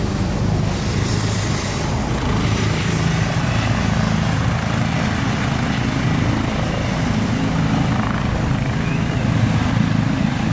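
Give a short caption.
ADAC rescue helicopter's turbine engines and rotor running at take-off power as it lifts off, steady and loud.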